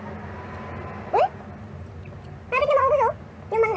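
Three short, high-pitched vocal calls: a quick upward-gliding one about one and a half seconds in, then two with a wavering pitch near the end.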